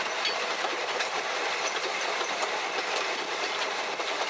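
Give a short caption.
1883 Hunslet narrow-gauge steam locomotive and her train running along the track, heard close up from the tender: a steady rattle and rumble of the moving train.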